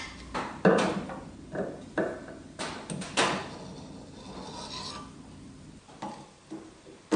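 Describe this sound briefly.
Rusty cast-iron Craftsman bench grinder being taken apart by hand: metal parts rubbing, scraping and clinking in a string of short separate sounds.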